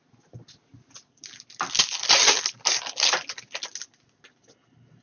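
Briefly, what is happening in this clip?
A foil baseball-card pack ripped open and its wrapper crumpled by gloved hands.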